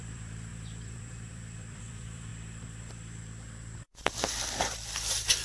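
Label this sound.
plastic bag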